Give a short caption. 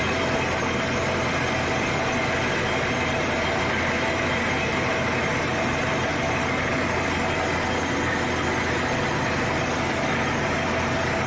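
Watertec 9000 water-well drilling rig running steadily under load, its drill rod turning in the borehole while wet rock cuttings shower out around it.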